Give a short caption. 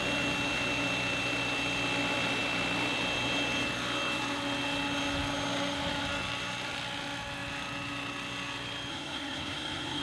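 Radio-controlled scale Robinson R22 model helicopter running at flight rotor speed: a steady high whine over the drone of the motor and rotor, lifting off into a low hover.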